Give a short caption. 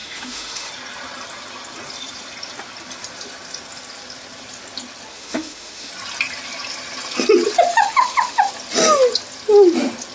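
Battered fritters deep-frying in a wok of hot oil: a steady sizzle with fine crackles and pops.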